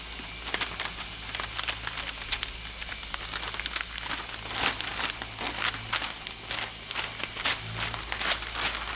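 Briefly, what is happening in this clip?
Crinkling and crackling of a sheet of XPEL Ultimate Plus paint protection film and its backing liner being handled and laid onto a car bumper: quick, irregular crackles throughout, over a steady low hum.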